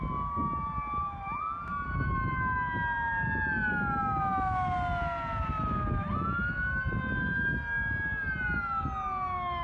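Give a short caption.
Fire engine siren wailing as the truck approaches, its pitch rising and falling over and over in overlapping sweeps.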